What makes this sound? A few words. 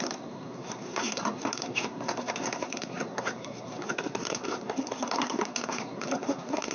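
plastic wrap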